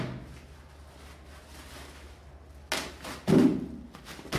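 A sharp thump at the start, then a bubble-wrapped parcel being handled: a few short crinkling and knocking sounds from about three seconds in until near the end.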